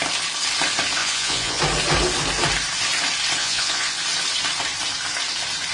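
Oil sizzling steadily in a skillet with garlic, chili and anchovy frying in it.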